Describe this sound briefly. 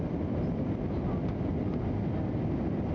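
Steady, loud, low cabin noise of an airliner on its landing approach, heard inside the cabin by the wing: the turbofan engine and rushing airflow, unchanging throughout.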